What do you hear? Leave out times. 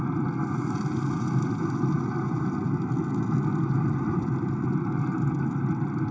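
Steady, even whir of a pellet grill's fan running while the food cooks.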